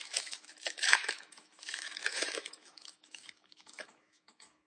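Foil trading-card pack wrapper being torn open and crumpled: a crinkling, crackling rustle, loudest at the start and again about a second in, that thins to a few scattered faint ticks over the last two seconds.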